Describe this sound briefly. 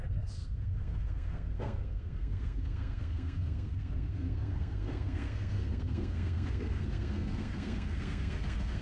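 Steady low rumble of a moving sleeper train, heard from inside the carriage.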